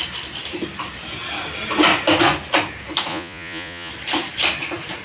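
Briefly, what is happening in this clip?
Scattered light plastic clicks and taps as a water purifier's filter cartridge and its push-fit tubing are handled.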